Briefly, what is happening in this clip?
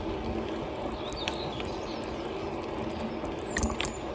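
Bicycle being ridden along a tarmac path: steady tyre and riding noise with rattles and knocks from the bike.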